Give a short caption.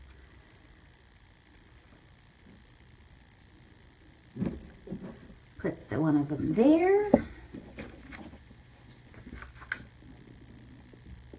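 Scissors and a sticker strip being handled on a table.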